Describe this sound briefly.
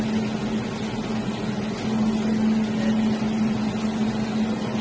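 Jewelry laser welding machine running while it starts up after the laser is activated: a steady, loud hum with one constant low tone, with a few faint short ticks now and then.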